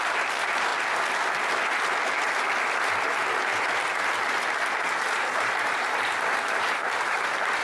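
Audience applauding steadily; the applause cuts off abruptly near the end.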